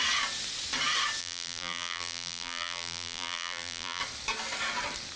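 Water sizzling into steam on a hot Blackstone steel flat-top griddle while a metal griddle scraper is pushed across the surface in a series of strokes, about one or two a second. The water is deglazing the cooktop, lifting balsamic vinegar residue off the steel.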